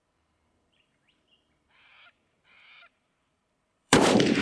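A bird calls twice with short harsh calls, then a long-range rifle fires once near the end: a sudden loud crack that rolls away in a long echo.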